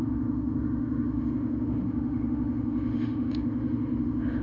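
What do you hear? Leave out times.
A steady low mechanical hum with a low rumble beneath it, even and unchanging.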